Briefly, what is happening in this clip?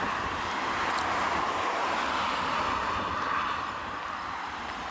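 Fendt tractor running at working speed while pulling a twin-rotor hay rake through cut hay: a steady engine rumble under a broad, rushing hiss from the rotors and tines sweeping the hay.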